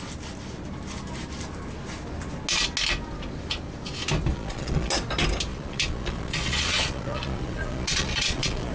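Aluminium screen-printing frame being handled and fitted with a clip-on rail, clinking and knocking against metal rail pieces and the table's hinge clamps. Quiet at first, then from about three seconds in a run of irregular sharp metallic clicks and taps.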